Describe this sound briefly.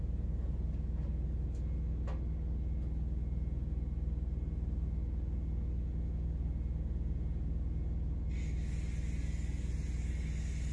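A machine runs with a steady low hum, with a few light clicks and taps from handling the pipe.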